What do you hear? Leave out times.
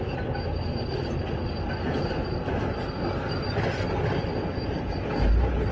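Heavy tracked excavators running and travelling, their steel tracks squealing and clanking, with a thin high squeal that comes and goes.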